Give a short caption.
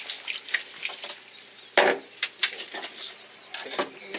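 Sharp knocks and metallic clinks as a metal tool strikes and handles a freshly caught yellowtail on a fishing boat's deck, dispatching the fish.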